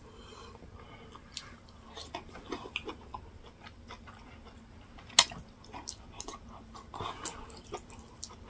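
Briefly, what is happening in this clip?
Eating sounds of yam fufu with egusi soup eaten by hand: wet chewing and lip smacks, with scattered short sharp clicks.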